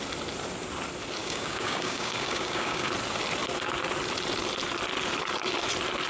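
Trek 4500 mountain bike tyres rolling over a gravel trail: a steady crackling crunch with scattered sharp clicks of stones, growing louder about halfway through.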